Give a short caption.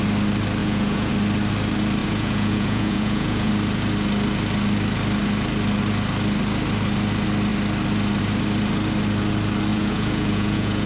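Yardworks 17.5-horsepower riding lawn tractor running steadily at cutting speed with its mower deck engaged, cutting grass and weeds on a freshly fitted deck belt.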